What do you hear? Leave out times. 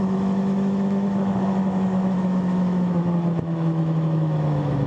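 Onboard sound of a sport motorcycle's engine at track speed, with wind rushing past. The engine is held high.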